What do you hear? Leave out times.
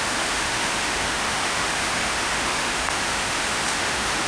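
Steady rain falling on a pond's surface, an even hiss, with a few sharper single drop clicks standing out now and then.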